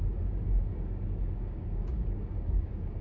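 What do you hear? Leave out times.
Low rumble of a car running, heard from inside the cabin as it is being parked.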